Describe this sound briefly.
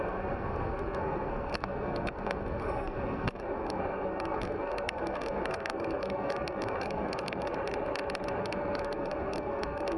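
Steady rush of wind and road noise from a bicycle ride, picked up by a GoPro Hero3 mounted on the bike.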